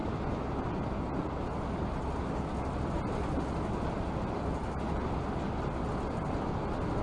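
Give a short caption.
Steady road and engine noise of a vehicle cruising at highway speed, picked up by a dash cam inside the cab, with a couple of faint ticks.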